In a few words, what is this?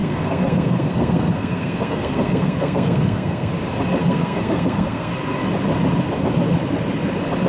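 train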